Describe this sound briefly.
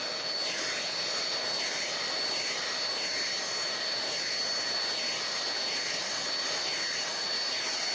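Mondial Turbo Cycle 1100W upright stick vacuum running steadily at full suction, an even rush of air with a high motor whine.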